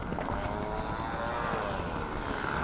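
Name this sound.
model airplane engine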